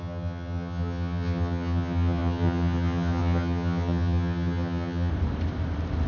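Car driving at motorway speed, heard from inside the cabin: a steady low engine and road drone.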